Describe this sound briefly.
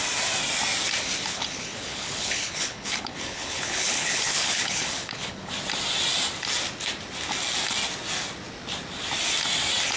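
LEGO Power Functions XL motor whining through plastic Technic gears as a LEGO trike runs on carpet, with a servo motor steering.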